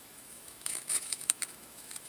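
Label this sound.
artificial flowers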